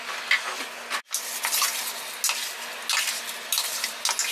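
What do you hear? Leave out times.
A few scattered knocks as food goes into a slow cooker's crock.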